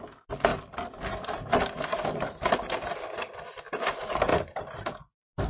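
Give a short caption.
Plastic packaging and cardboard being handled: dense, irregular crinkling and clicking.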